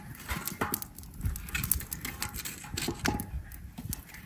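Wood campfire crackling, with irregular sharp pops over a low wind rumble.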